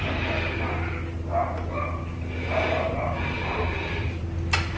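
Heavy breathing through the nose of a man bent over at work, with a faint steady hum underneath and a sharp click near the end.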